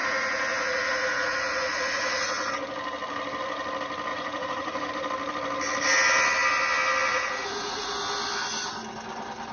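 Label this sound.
cut-off saw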